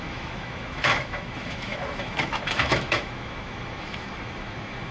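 Paper instruction sheet being handled and unfolded: a sharp click about a second in, then a quick run of crinkles and small clicks.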